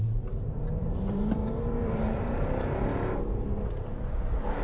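Jaguar F-Type R's 5.0-litre supercharged V8 accelerating hard from near standstill, its note rising through a gear. An upshift drops the revs about three seconds in, and the engine climbs again and grows louder near the end.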